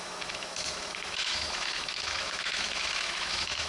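Typing on a computer keyboard: a quick run of key clicks, starting just under a second in, with brief gaps between bursts of keystrokes.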